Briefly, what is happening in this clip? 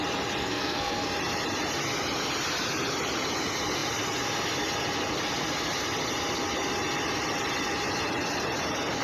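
A large engine running steadily, with a constant whine over a loud even roar.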